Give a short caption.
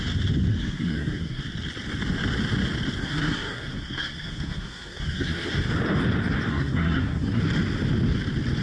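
Wind buffeting the microphone of a pole-held action camera during a downhill ski run, with skis hissing and scraping over hard-packed groomed snow.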